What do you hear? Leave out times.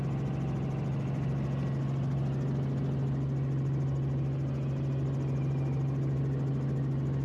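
Robinson R44 Raven II helicopter in flight, heard from inside the cabin. The engine and rotors make a loud, steady drone with a strong low hum.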